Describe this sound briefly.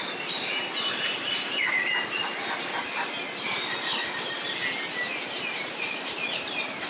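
Several wild birds singing and chirping in the treetops, with many short high chirps.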